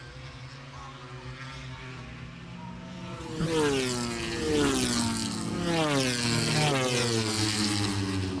british motorcycle grand prix 2019 ... moto grand prix ... free practice two contd ... maggotts ... lavalier mics clipped to bag ...
Towcester, UK, 23 August, ~15:00